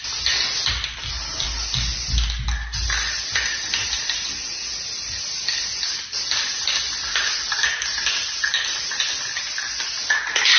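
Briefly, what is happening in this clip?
Aerosol spray-paint can hissing in long steady bursts broken by short pauses, laying on a first coat of paint.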